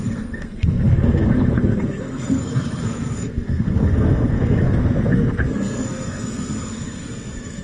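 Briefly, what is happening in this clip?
Scuba diver breathing through a regulator underwater.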